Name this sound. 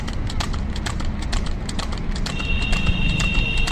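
hooves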